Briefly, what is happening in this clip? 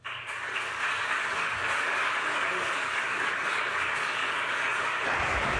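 Audience applauding.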